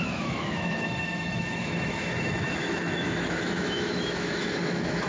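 Metro-North M7A electric multiple unit's propulsion whine falling in pitch as the train brakes to a stop at the platform. It then settles into a steady lower whine over a low rumble.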